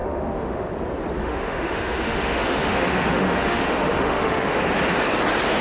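A rushing noise with no clear pitch swells and grows brighter over several seconds. It peaks near the end, then falls back.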